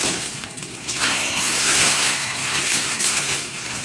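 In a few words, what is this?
plastic bag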